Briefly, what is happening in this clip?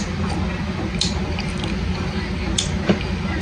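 Eating sounds while ice cream is tasted from a plastic spoon: about six small, sharp mouth and spoon clicks and smacks, scattered and irregular, over a faint steady low hum.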